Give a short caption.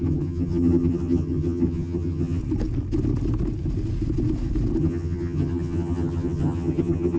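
Mountain bike rolling down rough, leaf-covered forest singletrack, heard from a camera on the handlebars. There is a loud, steady low rumble of wind on the microphone and tyre and frame vibration, with many small rattles and knocks.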